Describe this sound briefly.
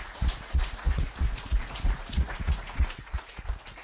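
Audience applause: many hands clapping.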